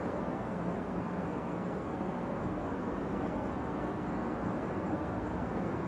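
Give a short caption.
Steady low rumbling background noise with a faint continuous hum, unchanging throughout.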